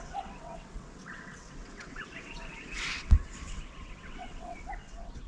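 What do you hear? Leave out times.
Several wild birds chirping and whistling in a dawn chorus.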